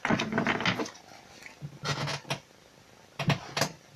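Light handling noises at a tabletop: a run of soft rustles and taps near the start, then two shorter clusters later, with quiet gaps between.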